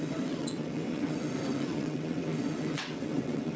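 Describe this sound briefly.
Power hammer pounding a glowing bar of 5160 steel in fast, continuous blows while the tang is drawn out.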